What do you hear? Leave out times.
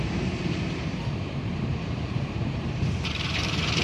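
A CC 201 (GE U18C) diesel-electric locomotive's engine working as it shunts a rake of covered clinker wagons at walking pace.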